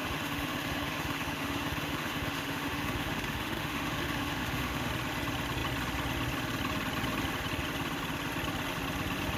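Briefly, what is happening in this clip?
A vehicle engine idling steadily, with a low, even throb.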